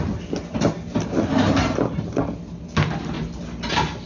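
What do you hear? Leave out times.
Clear glitter slime full of plastic beads being squeezed and kneaded by hand in a plastic bowl: irregular wet squishes and sharp clicking pops, with a light clatter against the bowl.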